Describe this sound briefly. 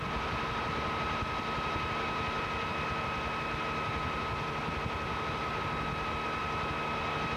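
Helicopter in flight heard from inside the cabin: a steady drone of engine and rotor with a constant high whine over it.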